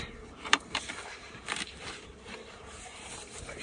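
Metal pry bar working into the joint between stacked polystyrene hive boxes as they are pried apart: low scraping with two sharp cracks about a second in.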